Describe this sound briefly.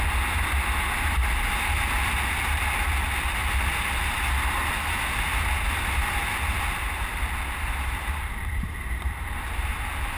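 Wind rushing over a helmet-mounted GoPro camera on a road cyclist riding at speed.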